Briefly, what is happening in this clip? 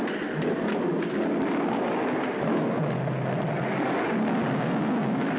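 Loud, continuous rough rumbling noise.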